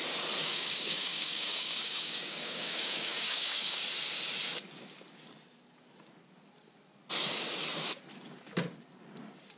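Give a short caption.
Water spraying from a pistol-grip garden hose nozzle onto a granite slab, rinsing crappie fillets and scales off the stone.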